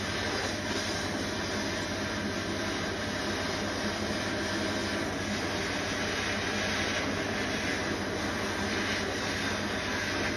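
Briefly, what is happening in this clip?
Sandblasting cabinet.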